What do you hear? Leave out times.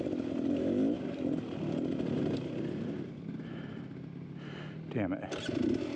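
2022 Beta Xtrainer two-stroke dirt bike engine running under constantly changing throttle on rough singletrack, with the revs rising and falling. Late on.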